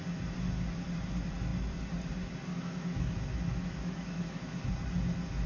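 Steady low hum of the milling machine standing by, with a deeper rumble that comes and goes as the table is moved to sweep the part under a dial test indicator.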